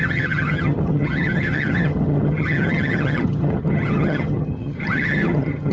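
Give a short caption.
Wind buffeting the microphone.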